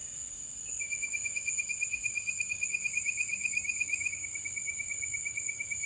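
Insects calling: a steady high-pitched buzz throughout, joined about half a second in by a lower, evenly pulsing trill that carries on to the end.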